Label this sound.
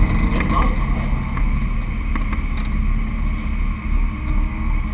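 car engine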